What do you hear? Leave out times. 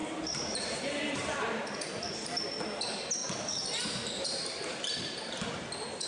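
Sneakers squeaking in short, high chirps on a hardwood gym floor and a basketball being dribbled, with spectators' voices and shouts echoing around a large gym.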